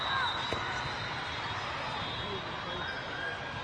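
Echoing ambience of a busy indoor volleyball hall: a steady wash of crowd chatter and shouts from many courts, with short shoe squeaks and one sharp knock of a ball less than a second in.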